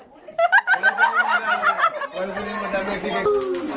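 Several people laughing in a quick run of bursts, mixed with voices, with a change to calmer talk near the end.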